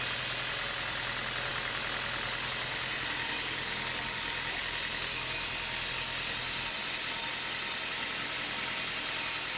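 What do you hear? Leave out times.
Band sawmill running steadily, its blade sawing through a large log with an even, unbroken machine noise.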